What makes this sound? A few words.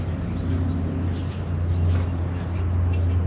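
condenser handling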